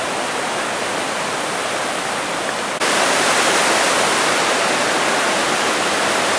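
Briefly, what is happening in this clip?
Steady rush of the Rhine Falls and its rapids, churning water with no break.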